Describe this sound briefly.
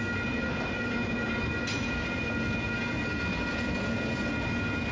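Double-stack intermodal container train's well cars rolling past close by: a steady rumble of steel wheels on rail with a few sharp clanks, over a constant high-pitched ringing tone.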